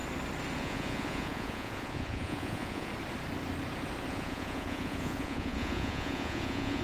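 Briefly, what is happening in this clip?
A Case 580L Series 2 backhoe loader's diesel engine running steadily while the hydraulics work the backhoe boom. The engine note swells and eases several times as the boom moves.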